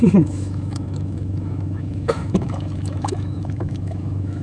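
Low, steady hum of a boat engine, with a few faint knocks and water sounds as a diver lowers himself off an outrigger canoe into the sea.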